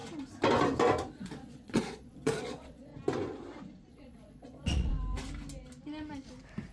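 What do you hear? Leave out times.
Metal pots, pans and dishes clanking and scraping on a concrete floor as they are gathered and stacked.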